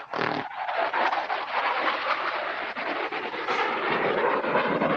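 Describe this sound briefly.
Panavia Tornado jet noise over a firing range.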